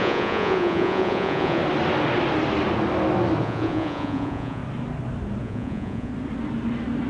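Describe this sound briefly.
A pack of full-fendered Sportsman dirt-track stock cars racing past.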